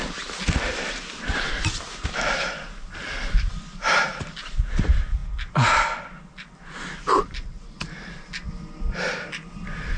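A hiker breathing hard on a steep mountain climb, with the low thuds of footsteps, and one sharp click about seven seconds in.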